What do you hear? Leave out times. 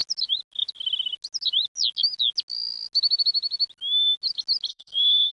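A songbird singing faintly: a run of varied whistled phrases, with slurred rising and falling notes, steady whistles and quick trills of rapidly repeated notes.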